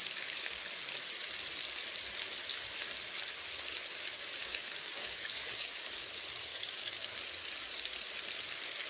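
Water spilling over a small concrete weir and splashing into a shallow stream pool below: a steady rushing.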